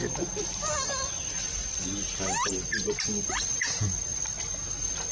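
Young monkey making high squeaky calls: soft wavering calls at the start, then a quick cluster of sharp rising squeals about halfway through, over a steady high-pitched whine.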